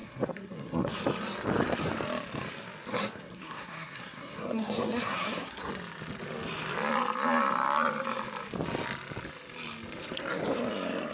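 Lions growling, a run of drawn-out growls one after another, the loudest about two-thirds of the way through.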